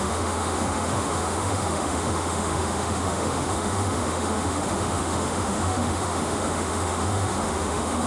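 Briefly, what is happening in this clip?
AŽD 71 level-crossing warning bell, the classic electric bell, ringing continuously while the red lights flash, warning of an approaching train. A waiting car's engine idles underneath.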